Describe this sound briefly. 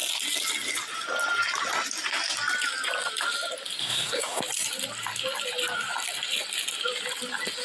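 Farmyard sound of a flock of Muscovy ducks moving about on dirt: scattered light clicks and taps, with a few faint thin calls.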